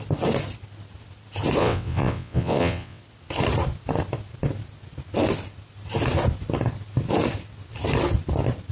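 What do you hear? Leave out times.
Embroidery thread pulled through cross-stitch fabric stitch after stitch.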